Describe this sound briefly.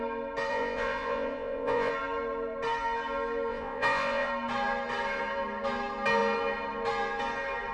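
Swinging church bells starting their full peal.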